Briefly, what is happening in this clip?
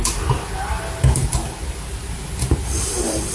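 Brass pin-tumbler lock cylinder being single-pin picked with a short hook under tension: several small sharp clicks as pins set at the shear line.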